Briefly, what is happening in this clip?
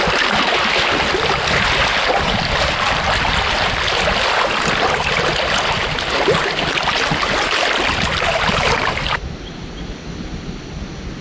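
Small waves lapping and splashing at a reservoir shoreline, with wind buffeting the microphone.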